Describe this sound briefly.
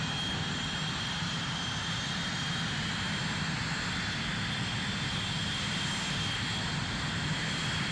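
Blue Angels F/A-18 Hornet jet engines running as the jets taxi, a steady high turbine whine over a low rumble.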